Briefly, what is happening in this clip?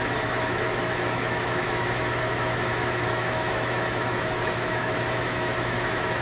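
DoAll Romi 13-5 engine lathe running with its chuck spinning, a steady hum and whine of the spindle drive and headstock gearing.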